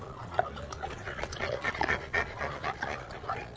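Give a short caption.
Newfoundland dog panting and chewing on a tennis ball, with irregular wet mouth clicks throughout.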